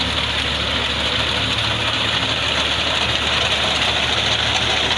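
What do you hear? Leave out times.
Fiat tractor's diesel engine running steadily with a front-mounted reaper binder working as it cuts a stand of green fodder. The sound is loud and continuous.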